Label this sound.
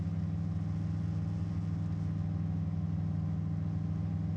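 drone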